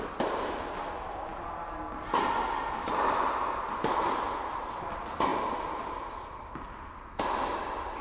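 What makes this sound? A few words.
tennis ball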